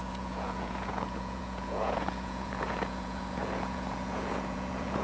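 A steady mechanical hum at a fixed pitch, with soft, irregular swishes of a broom brushing snow off a car.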